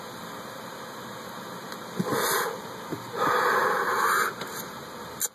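A man smoking a cigarette, breathing the smoke in and out: two soft breathy rushes, a short one about two seconds in and a longer one about a second later.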